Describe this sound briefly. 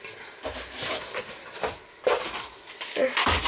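Handling clatter of an insulated metal water bottle: a few separate knocks and rattles.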